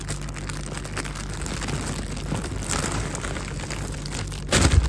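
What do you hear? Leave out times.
Clear plastic bag crinkling and rustling as it is handled and opened by hand and a cotton T-shirt is drawn out of it. The rustling is irregular.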